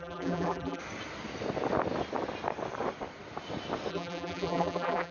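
Gusty wind buffeting the microphone over rough surf, with road traffic noise mixed in. The sound rises and falls in irregular swells.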